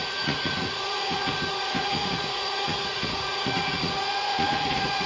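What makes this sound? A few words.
hand mixer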